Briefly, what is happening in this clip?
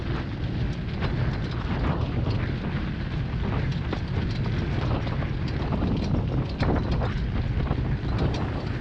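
Wind buffeting the microphone as a standardbred horse trots in front of a jog cart, with many short knocks from the hooves and the rattling cart over a dirt track.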